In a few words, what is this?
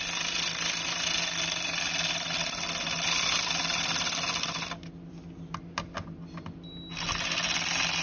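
cordless ratchet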